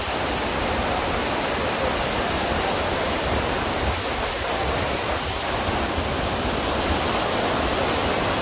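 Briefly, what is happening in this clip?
Close-up of a tall waterfall, its water rushing steadily down a rock face.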